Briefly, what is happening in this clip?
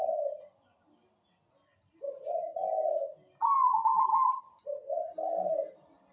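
Local zebra dove (perkutut) singing: two single rolling coo phrases.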